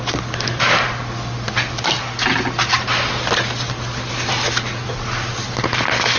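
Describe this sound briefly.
Paper rustling and crinkling in short, irregular bursts as a paper envelope is handled and opened and stickers are pulled out, with occasional taps and clicks.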